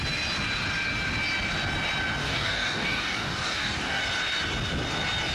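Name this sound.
jet engine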